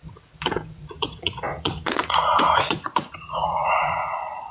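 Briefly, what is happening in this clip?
Scattered light clicks and handling noises as a hand presses the push-button start and controls inside a 2016 Mazda 3's cabin.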